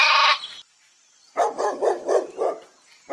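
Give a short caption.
Sheep and goats bleating.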